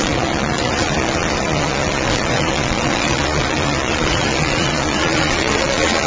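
Steady droning road-tunnel noise with a constant low hum, from running vehicles and tunnel ventilation, echoing off the tunnel walls.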